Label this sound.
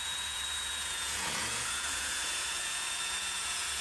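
band saw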